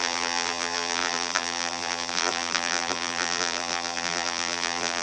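Sailboat's motor idling steadily, a low hum with a few faint ticks over it.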